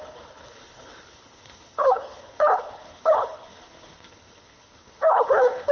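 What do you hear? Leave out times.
Hunting dog baying while on the trail of a paca.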